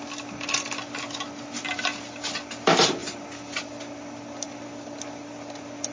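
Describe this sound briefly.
Plastic blender jar knocking and scraping against a drinking glass as ground crumbs are shaken and tipped out of it.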